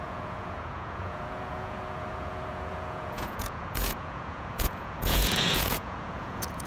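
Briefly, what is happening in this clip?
Steady hum of road traffic from a nearby freeway.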